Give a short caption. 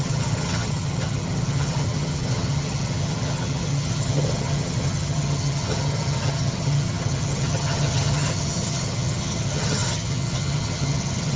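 Hand-held hot-air plastic welder running steadily, a constant blower drone and hum with an airy hiss, as it heat-welds a PVC/TPO roofing patch.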